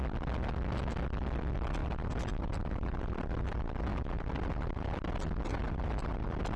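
A 1929 Ford Model A speedster under way at road speed: its engine and the wind over the open car blur into one steady, loud, distorted noise that sounds awful, the recording overloaded throughout.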